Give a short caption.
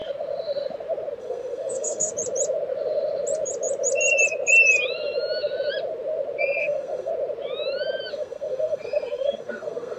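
Male black grouse at a lek keep up a continuous rolling, bubbling call. Brief higher calls of other birds break in over it.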